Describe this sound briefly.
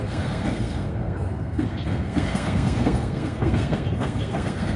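Loaded centerbeam lumber flatcars rolling slowly along the track: a steady rumble of steel wheels on rail with irregular clanks and knocks.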